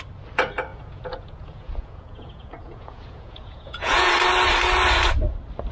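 An air-powered grease gun gives one hissing blast of compressed air lasting about a second and a half while its coupler sits on a grease nipple of a sprayer's boom pivot. Before the blast come a few sharp clicks and knocks as the metal coupler is fitted onto the nipple.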